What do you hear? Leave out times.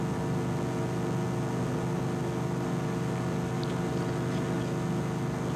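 Steady electrical hum with several pitched layers, in a pause with no speech; a few faint clicks sound scattered through it.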